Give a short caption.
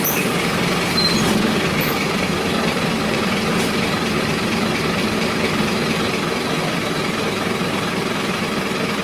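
Scania N230UB single-decker bus heard from inside while it is on the move.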